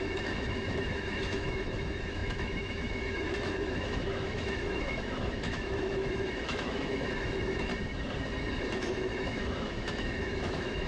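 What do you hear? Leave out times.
Railroad motorcar running along the track: a steady engine drone and wheel rumble with a constant hum, and the wheels clicking now and then over rail joints.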